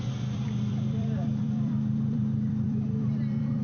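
Miniature park train's engine running with a steady drone, heard from a passenger car.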